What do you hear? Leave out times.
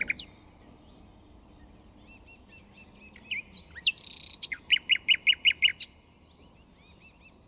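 Songbird singing.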